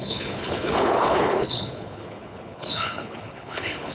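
A small bird chirping over and over, a short high chirp that drops slightly in pitch, about every second and a half, with a brief burst of noise about a second in.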